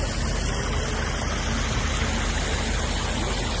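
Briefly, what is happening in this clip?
Water spilling from fountain bowls and urns into the basin below, a steady rushing splash.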